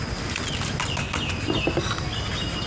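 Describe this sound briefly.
Fresh banana leaves crackling and rustling as they are handled and folded into a cone.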